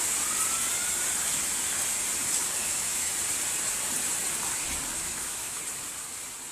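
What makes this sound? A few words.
rain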